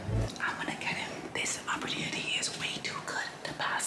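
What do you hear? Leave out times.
A woman whispering in short phrases, breathy and without full voice.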